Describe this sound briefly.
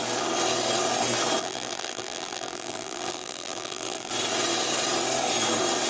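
Electric hand mixer running steadily, its beaters whipping an egg and cream-cheese batter in a glass bowl.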